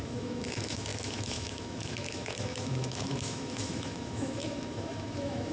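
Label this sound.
handling noise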